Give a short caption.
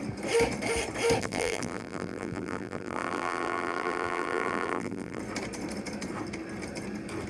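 Cricut cutting machine running as its rotary blade cuts fabric and the mat feeds back and forth.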